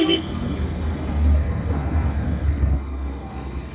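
A short vehicle horn toot right at the start, followed by the low rumble of a motor vehicle on the street that swells and fades twice.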